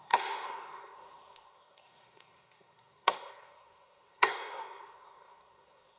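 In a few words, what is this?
hammer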